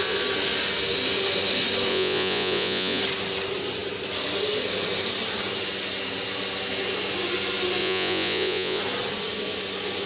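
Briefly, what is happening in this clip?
A multi-head CNC wood router at work on a board: a steady spindle and dust-extraction drone with cutting noise.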